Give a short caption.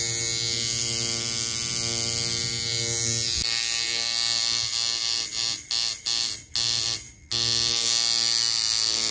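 Coil tattoo machine running, its armature bar buzzing against the contact screw in a steady electric buzz.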